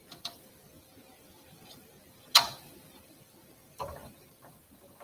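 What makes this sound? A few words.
tongs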